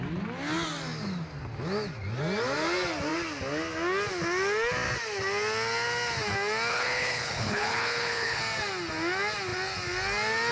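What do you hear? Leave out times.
Yamaha sportbike's four-cylinder engine revved hard while standing still. Separate throttle blips come first, each one rising and falling in pitch.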